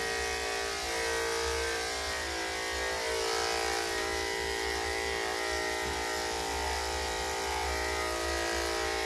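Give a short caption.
Corded electric dog clippers with a #10 blade running in a steady buzzing hum while shaving a Yorkshire Terrier's body coat.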